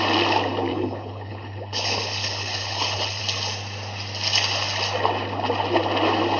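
Pool water splashing and churning as a swimmer swims hard down the lane, surging louder in stretches, over a steady low hum.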